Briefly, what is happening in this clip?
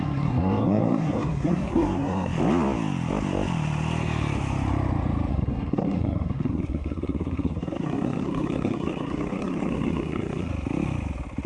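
Yamaha YZ250F dirt bike's four-stroke single-cylinder engine running under load as it is ridden, its pitch rising and falling with the throttle.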